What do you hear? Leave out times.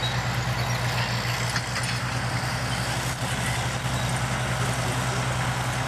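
Diesel engine of a vintage Caterpillar crawler tractor running steadily under load as it tows a scraper across a field.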